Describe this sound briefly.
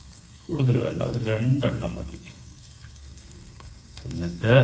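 Bread topped with cheese frying in butter in a nonstick pan, a low steady sizzle. A man's voice comes over it in several short stretches.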